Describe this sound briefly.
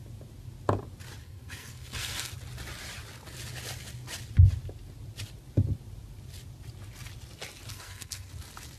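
Plastic bubble wrap crinkling and rustling as small parts are unwrapped by hand, in several short spells. A few knocks.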